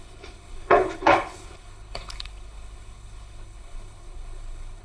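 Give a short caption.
Terracotta bowls, a steel ladle and pot knocking and clinking as filled bowls of rice pudding are handled on a stone counter.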